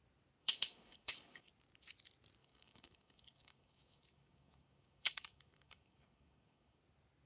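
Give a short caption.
Sharp clicks and snaps of cosmetic packaging being handled: a lipstick tube worked by hand and a nail polish bottle opened.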